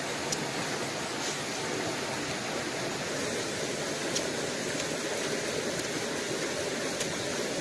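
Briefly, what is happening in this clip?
Steady rush of a stream.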